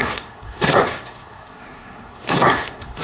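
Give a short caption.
Chef's knife slicing a raw cabbage into thin shreds on a wooden cutting board.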